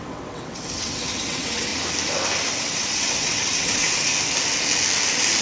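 Skewered meat sizzling in hot shallow oil in a frying pan: the sizzle starts suddenly about a second in as the meat goes into the oil and grows steadily louder.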